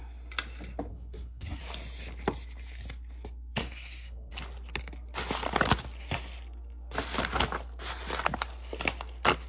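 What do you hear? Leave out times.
Paper and a plastic bag rustling and crinkling in irregular bursts as they are handled and pushed aside on a wooden table, with a few light taps and knocks, over a steady low hum.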